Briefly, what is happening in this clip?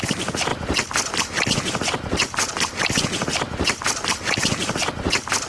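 A wooden stick raking and scraping through leaf litter, twigs and soil on the forest floor.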